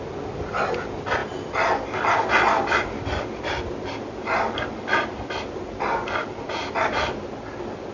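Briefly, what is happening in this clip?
Dog huffing and panting right at the microphone: quick, irregular runs of short breathy puffs. The dog is agitated, scared by the dog sounds it has just heard.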